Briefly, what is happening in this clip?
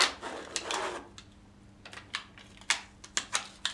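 Plastic sterile packaging of cannulation equipment being handled and peeled open, crinkling in several bursts, with many scattered clicks and taps as items are set down in a plastic tray.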